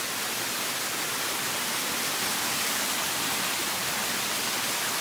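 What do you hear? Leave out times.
Small waterfall on a stream.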